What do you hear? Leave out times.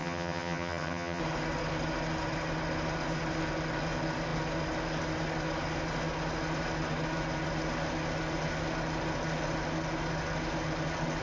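Milling machine running at about 340 rpm.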